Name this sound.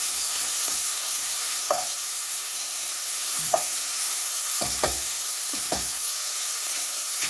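frying food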